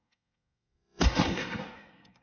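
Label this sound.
rifle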